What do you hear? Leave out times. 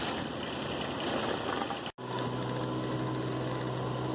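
Diesel engine running, with the scrape of shovels working asphalt.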